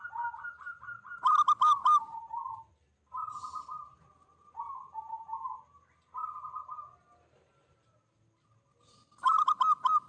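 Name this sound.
zebra dove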